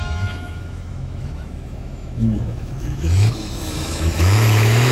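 Off-road 4x4 vehicle's engine revved in short bursts, each rising in pitch. The last and loudest, about a second long near the end, comes with a loud rushing noise.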